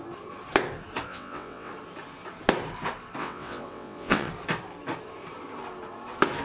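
Steel throwing stars cut from 4 mm sheet striking a dartboard: four sharp hits about two seconds apart, each followed by a softer knock or two.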